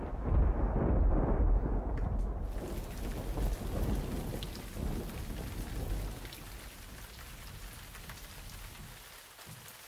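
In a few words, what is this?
thunderstorm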